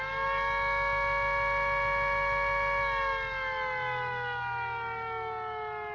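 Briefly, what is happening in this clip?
Mini 3D-printed two-ended air raid siren, an electric motor spinning plastic rotors weighted with steel washers, sounding at full pitch as two close tones.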